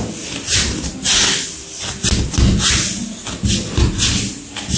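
Hands rounding a ball of bread dough on a floured steel worktop: soft, uneven rubbing and brushing with dull bumps as the dough is turned and tucked under. This is the final shaping of the loaf.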